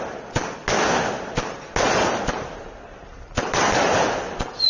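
Aerial fireworks bursting overhead: a string of sharp bangs, roughly one every half second to second, each followed by a fading crackle of sparks. Near the end a high whistling tone starts, falling slightly in pitch.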